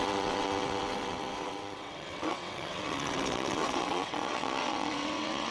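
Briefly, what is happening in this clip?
Small motorcycle engine running at steady cruising revs, with wind rushing over the microphone.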